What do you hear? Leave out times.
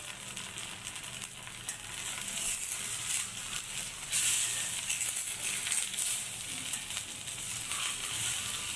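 Tomato dosa sizzling in oil on a hot iron dosa griddle.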